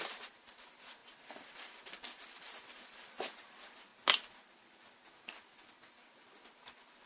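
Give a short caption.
Handling noises from an LCD panel with a sheet-metal back being turned over and worked at its frame on a table: scattered clicks, taps and rustles.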